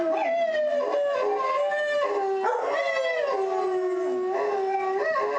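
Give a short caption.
Several dogs howling together, long wavering howls overlapping at different pitches.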